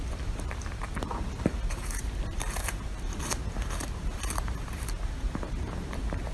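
A cat chewing and biting on a small fish, with irregular crunching and crackling bites.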